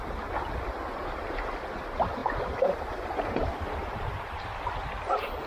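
Water splashing in short, irregular strokes around an inflatable boat as it is paddled along the river, the loudest splash about halfway through. Underneath are a steady rush of water and wind rumble on the microphone.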